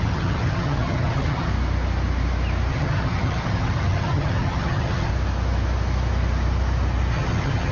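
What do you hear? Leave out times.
Steady loud rushing roar of a river in flood, with a deep rumble underneath.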